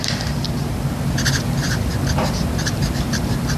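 Green felt-tip marker writing letters on paper in short scratchy strokes, starting about a second in. A few sharp clicks come near the start.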